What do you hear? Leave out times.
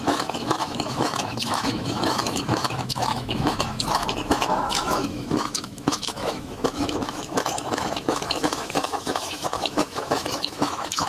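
Close-miked mouth sounds of eating peanut sauce: a steady, dense run of wet chewing clicks and smacks.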